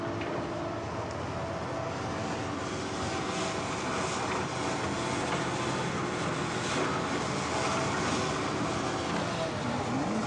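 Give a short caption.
A long-reach hydraulic excavator's diesel engine running steadily.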